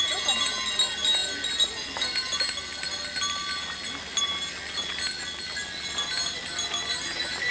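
Many small bells ringing together continuously, a jangle of overlapping high tones, with faint crowd voices underneath.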